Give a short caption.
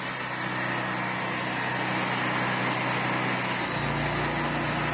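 Wood-Mizer portable band sawmill running under load, its engine humming steadily while the band blade saws through a cedar cant, with a steady high hiss over the engine.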